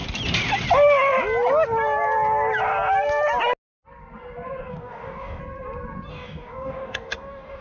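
A pack of beagles howling and bawling in long, held notes, loud and close. After a sudden cut the hounds are heard fainter and farther off, still baying steadily, with two sharp clicks near the end.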